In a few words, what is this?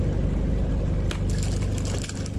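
water splashing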